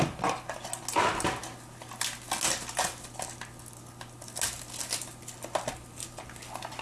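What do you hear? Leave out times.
Cardboard trading-card boxes of Panini Absolute basketball being handled and opened by hand: packaging crinkling and rustling.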